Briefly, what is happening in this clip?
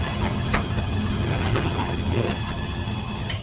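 Electric food slicer running with a steady motor hum as its round blade cuts through a loaf of wholegrain bread.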